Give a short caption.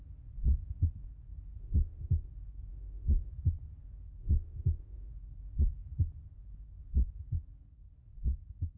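Slow heartbeat.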